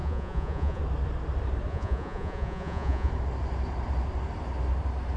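Steady low rumbling background noise, then near the end a single sharp snap as the fishing gun is fired.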